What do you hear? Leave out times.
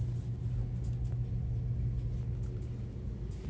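VIA Rail's Canadian passenger train running, a steady low rumble heard on board.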